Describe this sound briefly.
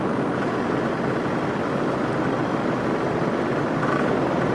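Steady rushing wind noise on the microphone of a camera in flight.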